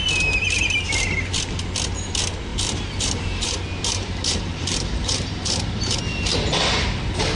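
Ratchet wrench clicking in short repeated strokes, a few clicks a second, as the bolts holding a car's front seat to the floor are undone to take the seat out. A louder knock comes about six seconds in.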